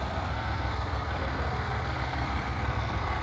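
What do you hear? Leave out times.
Scania P94D300 truck's 9-litre five-cylinder diesel engine idling steadily.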